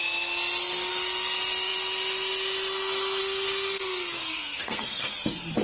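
Handheld rotary tool with a cut-off disc running at speed with a steady high whine, then switched off about four seconds in and spinning down with falling pitch. A few sharp clicks and knocks follow near the end.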